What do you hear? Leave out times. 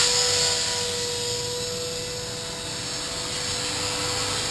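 Blade 450X electric RC helicopter in flight: a steady high whine from its motor and drive gears over the low hum of the spinning rotor, whose pitch shifts a few times.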